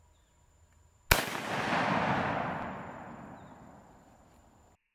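A single shot from a Marlin 336 lever-action rifle in .30-30 Winchester: a sharp crack about a second in, followed by a long rolling echo that fades away over about three seconds.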